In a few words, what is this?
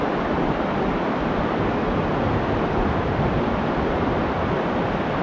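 river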